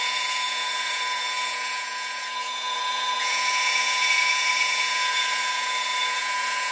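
Bandsaw running steadily with its blade cutting through a wooden board, a constant machine hum with the hiss of the cut above it.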